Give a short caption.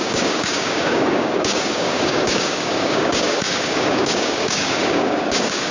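Professional aerial fireworks display in full flow.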